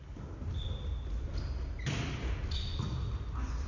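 A volleyball game in a reverberant sports hall: a volleyball struck sharply about two seconds in and again shortly after, with brief high squeaks of players' shoes on the wooden floor, over a steady low rumble.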